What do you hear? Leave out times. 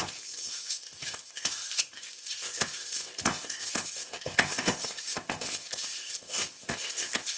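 Hands kneading and squeezing raw ground-meat mixture with rice and yellow peas in a ceramic bowl: irregular wet squishing with scattered knocks of fingers against the bowl.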